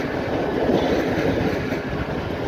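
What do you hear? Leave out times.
A MÁV class V43 (431) electric locomotive and its six passenger coaches pass close by as the train pulls out, wheels running and clattering on the rails.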